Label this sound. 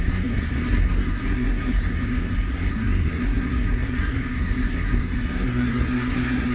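model airplane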